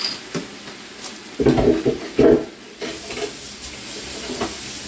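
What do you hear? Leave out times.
Sisig frying in a pan, a steady faint sizzle, while a utensil stirs it and knocks and scrapes against the pan at irregular intervals.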